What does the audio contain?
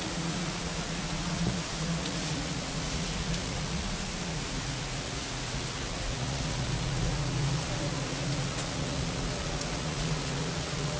Soundscapes > Urban
Autumn in the Woods in Cumberland, KY - distant boat traffic on the lake.